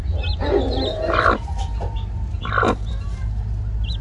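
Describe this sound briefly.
A broody hen and her newly hatched guinea fowl keets calling in the nest box.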